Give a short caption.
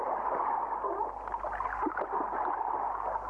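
Underwater reef ambience: a steady hiss thick with small crackles and gurgles.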